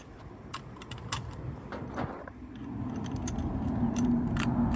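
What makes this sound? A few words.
rifle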